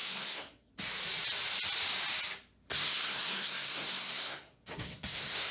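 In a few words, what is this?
sander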